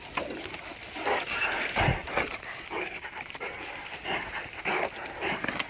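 Great Danes snuffling and chewing as they graze on grass, in short irregular noisy bursts, with a single loud thump about two seconds in.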